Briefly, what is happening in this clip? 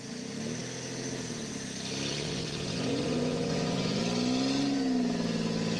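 Off-road competition buggy's engine revving under load while bogged in deep mud.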